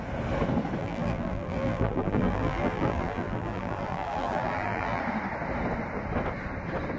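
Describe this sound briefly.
Freight train wagons passing at speed on the near track, a continuous rumble and rush of steel wheels on the rails.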